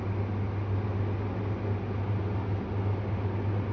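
Pot of water at a full rolling boil, a steady rushing bubbling over a constant low hum.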